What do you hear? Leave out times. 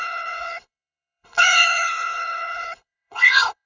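Recorded domestic cat meows played one after another from a cat-sound app.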